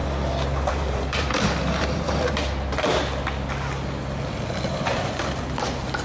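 Skateboard rolling on concrete with a steady low rumble, and a sharp clack of the board a little past two and a half seconds in, followed by a few lighter clacks near the end.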